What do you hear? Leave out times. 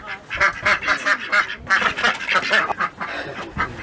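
A small group of domestic ducks, mallards and a white duck, quacking in a rapid, continuous chatter.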